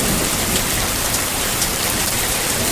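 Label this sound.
falling water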